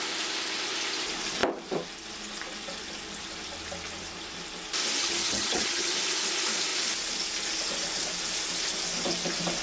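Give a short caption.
Bacon frying in a pan, a steady sizzle that jumps louder and softer a few times.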